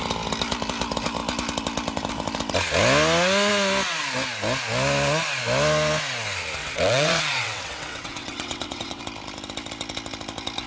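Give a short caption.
Two-stroke chainsaw being pull-started: a few sharp cranking pulls.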